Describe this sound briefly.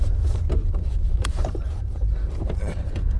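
Plastic pry tool being worked along a pickup's plastic dashboard trim: a string of small clicks and scrapes.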